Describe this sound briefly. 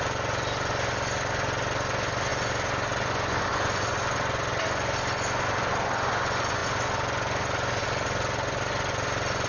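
An engine running steadily at a constant speed.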